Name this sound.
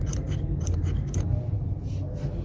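grinder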